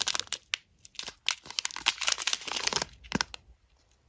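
Small clear plastic bags of square resin diamond-painting drills crinkling as they are handled, a run of short crackles that fades out about three and a half seconds in.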